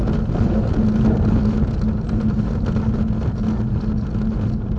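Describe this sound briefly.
Car driving on a snow-covered road, heard from inside the cabin: a steady rumble of road and tyre noise from its Continental ExtremeContact DWS06 all-season tyres, with a constant engine drone.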